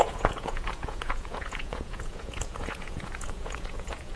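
Close-miked chewing of stir-fried pork intestines (gopchang), sundae and glass noodles: a steady string of small mouth clicks.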